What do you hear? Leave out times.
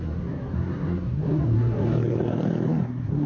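Street traffic.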